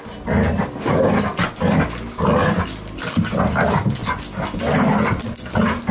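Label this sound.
dog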